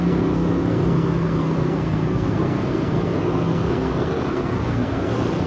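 A motor vehicle engine running steadily, a low even hum.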